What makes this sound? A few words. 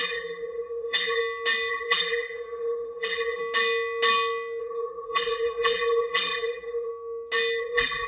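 hand bell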